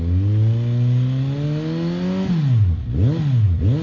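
Kawasaki Z H2's supercharged inline-four engine accelerating, its pitch climbing steadily for about two and a half seconds, then dropping and revving up and down twice in quick throttle blips.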